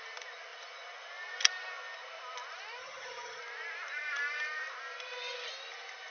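Engines revving, their pitch rising and falling several times, with no bass, and one sharp tap about a second in.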